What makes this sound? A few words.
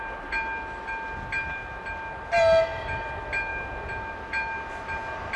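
crossing bell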